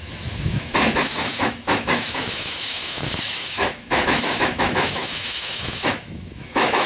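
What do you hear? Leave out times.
Single Fairlie steam locomotive blowing steam from its cylinder drain cocks in long loud hisses, broken by short pauses, as it strains to get a heavy slate train moving.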